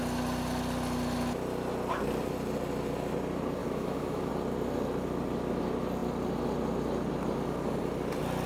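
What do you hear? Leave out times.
Briggs & Stratton 950 Snow Series 208cc single-cylinder engine of a new Powersmart two-stage snowblower, running steadily just after a cold start on the first pull.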